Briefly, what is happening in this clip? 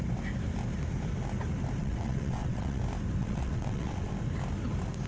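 Steady road and engine noise of a car driving along a paved road, heard from inside the cabin.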